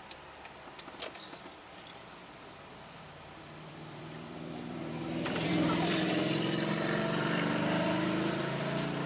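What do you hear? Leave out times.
Motor vehicle engine and road noise heard from inside a car.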